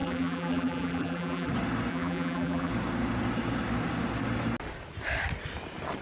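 A steady low mechanical hum, as of a motor running, that cuts off suddenly about five seconds in.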